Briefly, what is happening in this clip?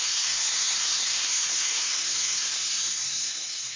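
Milk poured into a hot frying pan, hissing and sizzling as it hits the hot metal.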